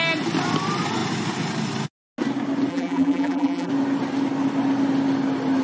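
Miniature railway train running along the track, with a horn-like note cutting off in the first half-second. After a short break, a miniature locomotive approaching with a steady low hum over the rumble of its wheels.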